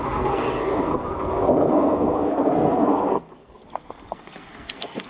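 Wind buffeting the bike-mounted camera's microphone, mixed with tyre rumble over a rocky trail on a fast descent, cutting off abruptly a little under three and a half seconds in. After that only a few faint clicks are left.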